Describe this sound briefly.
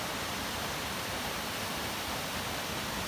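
Small snowmelt stream rushing steadily over rocks and through gaps in the snow, an even, unbroken watery hiss.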